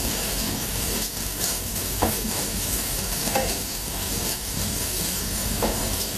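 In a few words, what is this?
knife chopping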